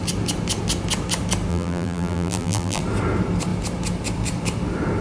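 Small flap of 600-grit wet sandpaper rubbed in quick short strokes on a vulcanite (hard rubber) pipe stem, a faint dry scratching of several strokes a second, in two runs with a short pause between. It is sanding the oxidation off the stem.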